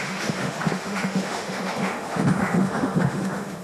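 Congregation clapping: a spread of scattered hand claps that cuts off abruptly near the end.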